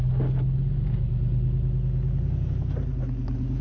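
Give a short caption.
Off-road vehicle engine running steadily at low speed, with scattered knocks and clatters over it.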